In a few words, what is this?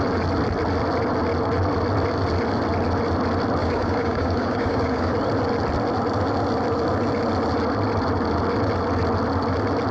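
wind noise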